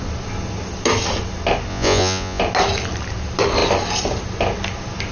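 A steel spoon stirring in a metal pan of heated water, scraping against the pan in a series of short, faint strokes starting about a second in, as orange food colour is mixed in.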